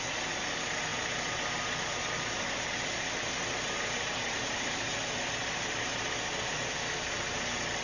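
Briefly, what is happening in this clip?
Band sawmill running steadily: a constant mechanical drone with a steady hum and hiss that does not let up.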